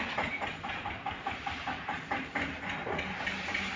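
Long-handled scrubbing brush and grass broom swishing and scraping floodwater and mud across a wet concrete floor, a rhythmic wet swish of about three to four strokes a second.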